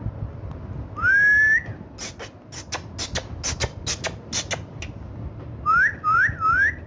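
Indian ringneck parrot whistling: one rising whistle that levels off, then a run of sharp clicks, then three quick rising whistles near the end.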